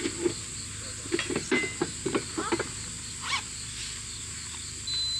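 Light knocks and clinks of small camp-kitchen items being handled, several in quick succession, over a steady background chorus of crickets and other insects. A thin high steady tone comes in near the end.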